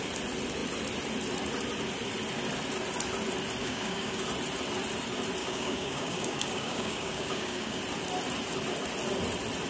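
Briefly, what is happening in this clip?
Heavy monsoon rain falling steadily and splashing on a wet concrete surface.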